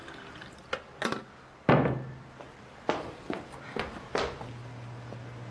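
A series of short, sharp knocks and thuds, about seven of them, the loudest about two seconds in, over a faint low hum.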